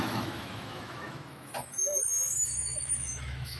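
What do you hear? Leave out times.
Automated side-loader garbage truck.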